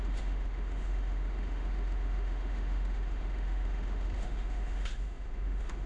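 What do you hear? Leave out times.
Compact tractor engine running as the tractor is driven.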